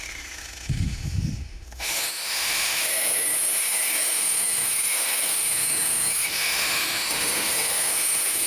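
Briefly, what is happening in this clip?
Angle grinder working on the van's steel bodywork.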